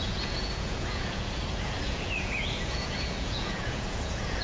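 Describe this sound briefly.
Wild birds calling over a steady outdoor background hiss: scattered short, high chirps and slides.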